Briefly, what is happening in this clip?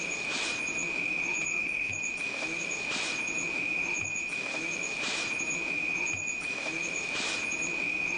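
Insects trilling: one steady high-pitched trill.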